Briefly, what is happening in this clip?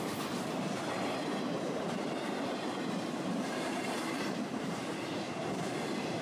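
Florida East Coast Railway freight train's intermodal cars rolling past close by: a steady, loud rumble of steel wheels on rail, with faint irregular ticks.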